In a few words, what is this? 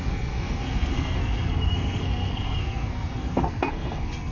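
traffic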